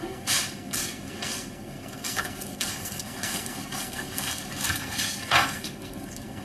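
Carving knife slicing through roast turkey: a run of faint, irregular cutting strokes, with one sharp knock about two-thirds of the way through.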